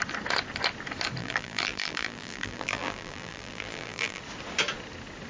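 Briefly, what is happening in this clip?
Allen wrench turning out a small steel screw with a lock washer from the breech fixing part of a GSG-522 rifle's receiver.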